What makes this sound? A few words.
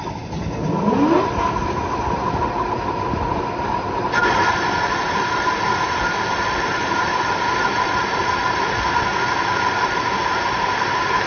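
lathe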